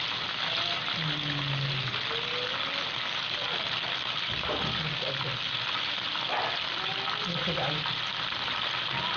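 Chicken pieces deep-frying in hot oil in a wok: a steady, bubbling sizzle as tongs turn the pieces, with two brief knocks about four and six seconds in.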